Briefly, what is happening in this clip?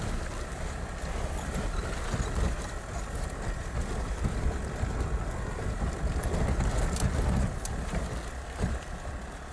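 Inside a car driving a rough, unpaved mountain road: a steady low rumble of engine and tyres that swells and eases, with occasional knocks and jolts from the bumps.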